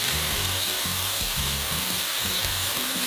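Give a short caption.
Finely chopped onion, later joined by celery and carrot, sizzling steadily in butter in a nonstick pan while a wooden spoon stirs it, scraping and tapping against the pan now and then.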